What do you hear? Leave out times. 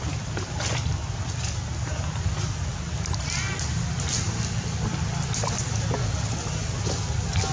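Outdoor ambience.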